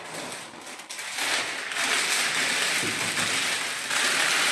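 Crinkly red plastic gift-box wrapping being pulled off and crumpled in the hands: a dense crackling rustle that builds up about a second in and keeps going.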